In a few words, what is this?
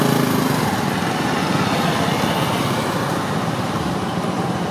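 vehicle engine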